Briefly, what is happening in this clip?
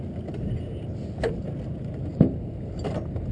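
A few sharp knocks on an aluminium jon boat as a paddlefish and gear are handled on its deck, over a steady low rumble.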